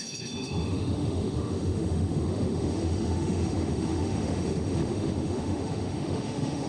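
Škoda 15T tram ringing its bell for about a second, then pulling away with a steady low rumble of wheels on the rails. The sound drops out abruptly near the end.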